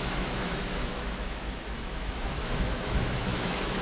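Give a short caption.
Steady rush of wind and sea water streaming past a cruise ship's hull, heard from a balcony, with slow swells in loudness and a deep rumble underneath.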